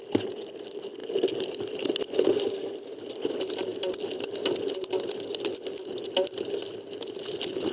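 Steady wind and water noise on the boat-mounted camera, broken throughout by many sharp clicks and rattles from the small racing catamaran's rigging and deck fittings as it sits in the shallows.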